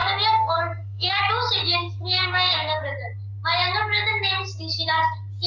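A child's voice coming through a video call, in stretches with short pauses, over a steady low hum.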